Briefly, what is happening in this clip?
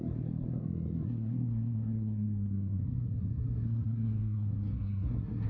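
Motorcycle engine running steadily while riding, with wind rumble on the microphone.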